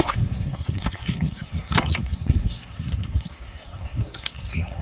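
Shallow muddy water splashing and sloshing as it is scooped with a metal bowl and stirred by hands groping through the mud, with irregular slaps and a sharper splash about two seconds in.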